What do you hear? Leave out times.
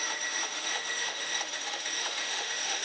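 Vertical bandsaw blade cutting at an angle through HDPE double-wall corrugated drainage pipe: a loud, continuous rasp over a steady high whine. The rasp rises and falls as the blade moves from the thick to the thin parts of the corrugations.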